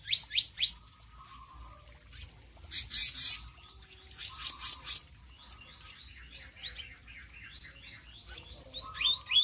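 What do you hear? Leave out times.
Caged selendang biru (black-naped monarch) singing.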